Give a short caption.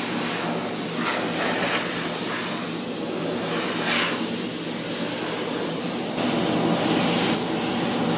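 Airbrush spraying paint onto a motorcycle tank: a hiss that stops and starts.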